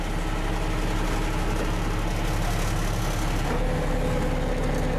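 International DT466 inline-six turbo diesel idling steadily, freshly started in a 1995 International 4700 garbage truck and heard from inside the cab. A steady higher whine joins about three and a half seconds in.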